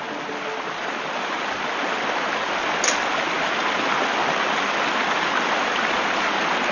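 Steady rush of whitewater from a river cascading down a waterfall, growing slightly louder over the first couple of seconds, with a short sharp hiss about three seconds in.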